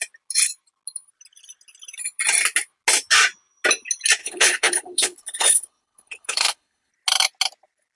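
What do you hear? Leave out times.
Steel bolts, tube bushings and swingarm arms being handled and set down on a steel workbench.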